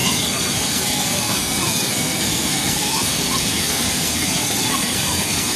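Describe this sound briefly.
Steady, even hiss of outdoor ambience, with a few faint, short, high chirps.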